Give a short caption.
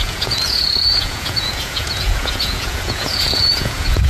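Steady rain falling on a marsh pond.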